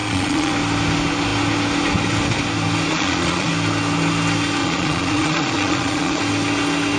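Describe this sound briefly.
New Holland VL660 grape harvester running steadily while it harvests along a vine row: an even machine noise with a constant hum that does not rise or fall.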